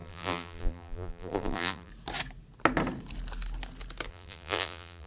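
Plastic shrink wrap being torn and crumpled off a sealed box of baseball cards: a run of irregular crinkles and rips.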